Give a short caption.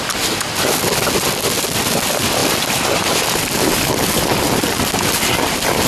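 Braising liquid sizzling and bubbling in a wok around a pig's head over a wood fire: a steady crackling hiss.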